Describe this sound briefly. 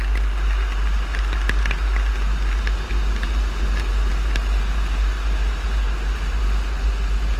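Automatic gantry car wash working over a car.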